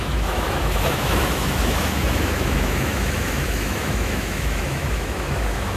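Surf washing onto the shore, a steady rushing hiss that thickens about half a second in, with wind buffeting the microphone as a low rumble underneath.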